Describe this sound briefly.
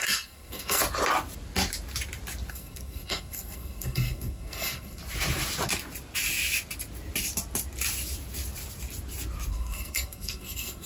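A MOFT Snap phone stand and wallet being unpacked by hand from its cardboard box and plastic tray.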